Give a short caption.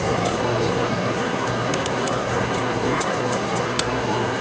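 Steady whirring fan noise with a faint steady whine, and scattered light clicks and rustles of handling.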